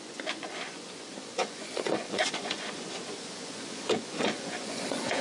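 Scattered small clicks and taps of wires being plugged into the terminal connector of a Victron Cerbo GX, a few irregular knocks, the sharpest about four seconds in.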